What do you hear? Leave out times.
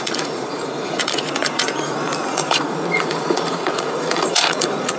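Small dry twigs clicking and tapping against each other and on a wooden tabletop as they are handled and laid into a frame.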